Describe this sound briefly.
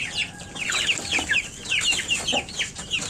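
Chickens clucking.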